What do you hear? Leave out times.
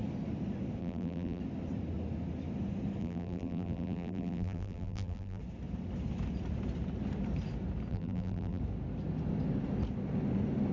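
Jet airliner cabin noise during landing on the runway: a loud, steady, deep rumble of engines and rolling.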